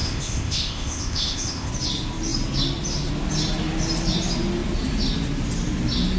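A bird chirping repeatedly, about two short high chirps a second, over a steady low background rumble.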